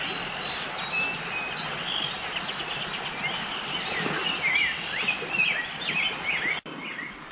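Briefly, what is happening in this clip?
Several songbirds chirping and singing over a steady outdoor hiss.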